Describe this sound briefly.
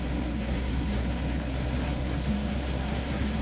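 Vehicle engine running with road noise, heard from inside the cab while driving; the engine note shifts several times.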